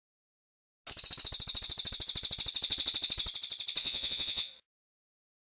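Cililin, an Indonesian songbird, singing one long, fast trill of high notes repeated about a dozen times a second. It starts about a second in and stops abruptly near the end.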